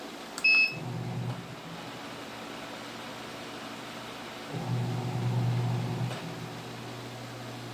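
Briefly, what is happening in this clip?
A single short beep from a washing machine's universal control panel as a button is pressed.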